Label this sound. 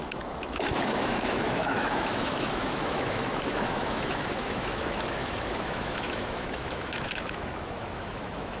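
stream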